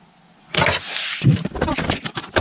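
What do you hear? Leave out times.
Hands working on electrical wiring: a run of irregular clicks, taps and knocks as bundled cables and plastic connectors are handled and a ground wire is fed through a power distribution panel, with a hand screwdriver tightening screws at the panel front.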